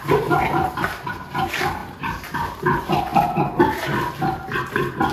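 Domestic pig grunting in a steady run of short, low grunts, about three a second.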